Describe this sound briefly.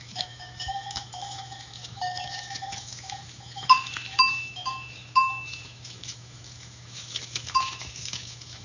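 Livestock bells clinking irregularly as the animals move.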